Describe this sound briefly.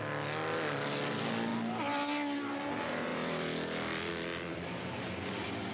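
Racing motorcycle engines running at high revs, their pitch rising and falling.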